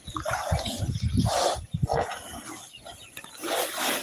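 Herd of water buffaloes swimming close together in a water tank, making a few short, faint animal sounds over a low background.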